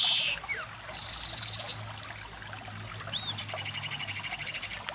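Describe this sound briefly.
Shallow stream running over rocks under animal calls.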